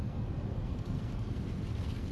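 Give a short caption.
Steady low engine and road drone heard from inside the cab of a large vehicle driving on a wet highway.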